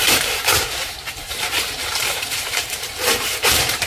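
A few sharp knocks and rustles, the loudest about half a second in, with two more near the end.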